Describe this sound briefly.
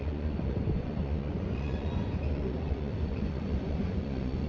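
Freight cars of a long mixed freight train rolling past with a steady low rumble of steel wheels on rail.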